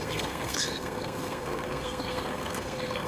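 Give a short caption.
House sparrows chirping.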